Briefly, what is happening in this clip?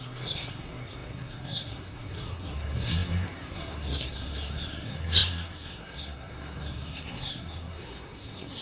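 Green-winged saltator (trinca-ferro) singing boiadeiro-style whistled phrases.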